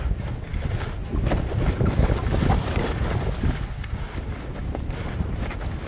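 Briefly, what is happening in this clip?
Wind buffeting the microphone and skis sliding over snow during a downhill run, a continuous rough rushing noise.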